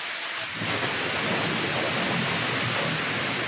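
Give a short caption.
Heavy rain hissing steadily.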